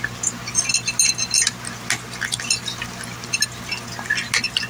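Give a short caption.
Domestic cat eating from a glass plate.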